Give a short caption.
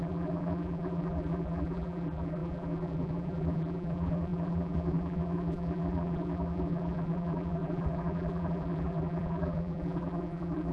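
Diesel engine of a Mercedes-Benz O 530 G Citaro articulated city bus with a Voith automatic gearbox, heard from inside the cabin while under way, running steadily with its note drifting slowly up and down with speed.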